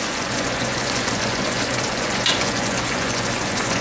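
Chicken thighs with green beans and Brussels sprouts sizzling steadily in a cast-iron skillet, with one sharp click a little past halfway.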